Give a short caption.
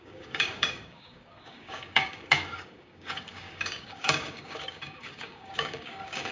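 A dark frying pan knocks and scrapes against a white ceramic plate as potato wedges are slid out onto it. The clinks come at irregular intervals.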